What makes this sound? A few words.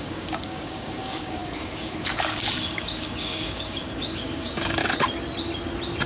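fish splash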